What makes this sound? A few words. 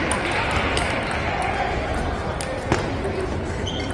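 table tennis ball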